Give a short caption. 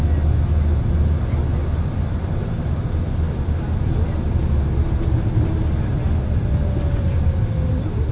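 Scania L94IB bus with its DC09 diesel engine and ZF Ecomat 5HP600 automatic gearbox, heard from inside the cabin while driving.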